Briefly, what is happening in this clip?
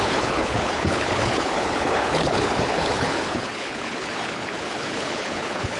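River water rushing over rapids in a steady hiss.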